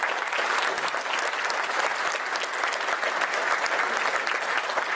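Audience applauding, with dense, steady clapping from many hands.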